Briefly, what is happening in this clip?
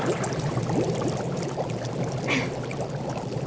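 Potion bubbling and fizzing in a cauldron, a steady low hum beneath it.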